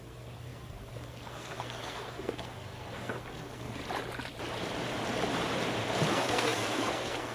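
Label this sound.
ocean waves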